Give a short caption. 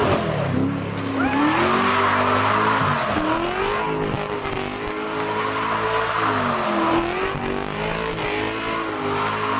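Holden VE Commodore rally car's V8 engine revving hard as the car slides through a loose-surface corner.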